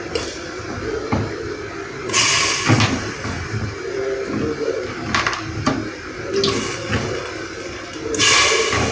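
Splashing of broth in a steel cooking pot as chunks of food are dropped in, twice, with a few light knocks against the pot.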